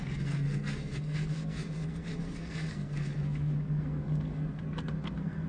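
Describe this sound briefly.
A steady low hum inside a parked car, like an idling engine or the climate fan.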